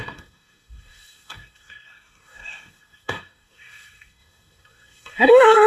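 Light, scattered taps and clicks of broccolini being arranged on a metal baking tray. Near the end, a woman's voice makes a long, held sound.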